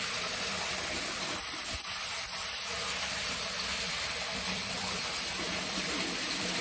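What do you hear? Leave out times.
Spring water pouring in a strong, steady stream from a metal pipe, filling a large plastic bottle held under it and splashing into the shallow pool below.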